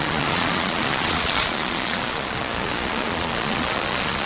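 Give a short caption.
Choppy sea waves washing onto rocks along a seawall, with wind rushing across the microphone.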